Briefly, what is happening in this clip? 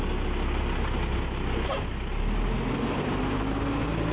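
McNeilus front-loader garbage truck with a Curotto Can: a steady whine with repeated clanks and knocks as the can's arm handles a poly cart.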